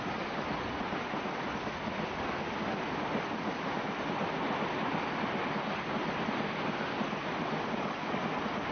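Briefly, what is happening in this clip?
Diesel-hauled heavy freight train passing close by.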